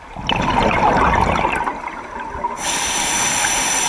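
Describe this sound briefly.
Scuba diver breathing through a regulator underwater.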